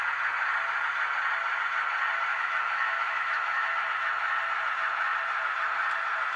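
HO-scale model electric locomotive running slowly on the layout: a steady, even hiss with a faint low hum beneath, without change.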